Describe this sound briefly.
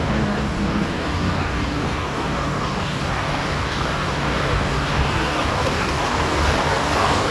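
Water splashing from a row of small fountain jets in a shallow stone channel.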